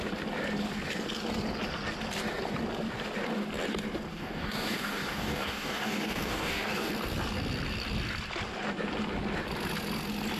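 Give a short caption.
Mountain bike riding down a dirt singletrack: knobby tyres rolling over the dirt with the bike rattling, a steady hum, and occasional knocks over bumps.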